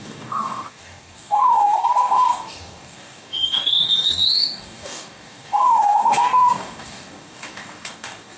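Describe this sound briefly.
Zebra dove (perkutut) cooing.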